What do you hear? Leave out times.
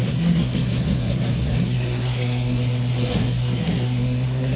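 Twin piston engines and propellers of a Cessna 310 droning steadily, heard from inside the cabin during the approach.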